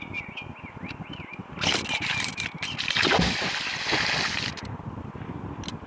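A magnet-fishing magnet thrown out on its rope: a rushing noise as the rope pays out, then one heavy splash as the magnet hits the river about three seconds in.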